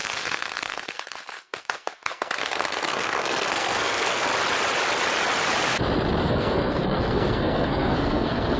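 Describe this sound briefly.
Thousands of bundled firecrackers going off at once: a sudden bang.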